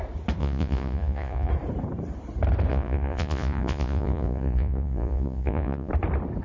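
Fireworks salute: shells bursting overhead in a rapid run of sharp cracks and booms, over a constant deep rumble.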